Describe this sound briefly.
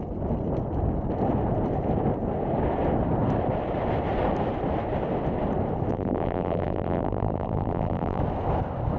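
Steady wind rush on the microphone mixed with a mountain bike's tyres and frame rattling over a loose, rocky trail at downhill speed.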